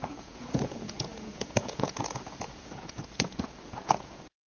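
Scattered light taps and rustles as plastic toy figures are handled and moved across a carpet, with some quiet handling noise on the microphone. The sound cuts out completely for about half a second near the end.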